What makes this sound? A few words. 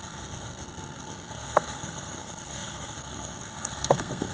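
silence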